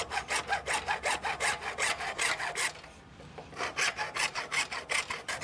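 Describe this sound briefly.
Hand saw cutting through PVC drain pipe in quick, even back-and-forth strokes.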